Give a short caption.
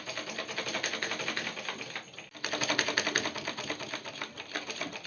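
Black domestic sewing machine stitching cloth: a rapid, even clatter of the needle mechanism.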